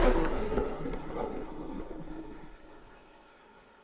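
A single deep cinematic boom hit that rings out and fades away over about three and a half seconds.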